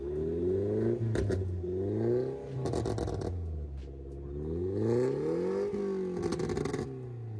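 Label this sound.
car engine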